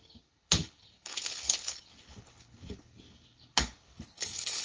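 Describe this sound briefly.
A knife cutting into and prying at the fibrous husk of a whole coconut.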